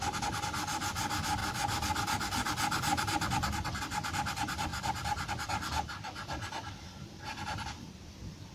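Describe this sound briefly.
Charcoal pencil scratching on drawing paper in quick back-and-forth shading strokes.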